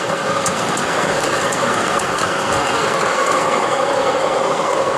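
A gauge 1 (1:32 scale) model diesel locomotive hauling hopper wagons runs steadily past, giving a steady mechanical whine with scattered light clicks.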